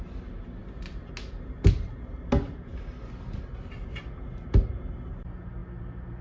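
A few sharp clicks and taps, three of them loud, about one and a half, two and four and a half seconds in, from handling the kitchen cupboard under the stove.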